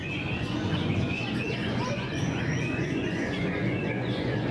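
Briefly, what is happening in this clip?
Many caged white-rumped shamas (murai batu) singing at once, a dense tangle of overlapping quick whistles and chirps over a steady low drone.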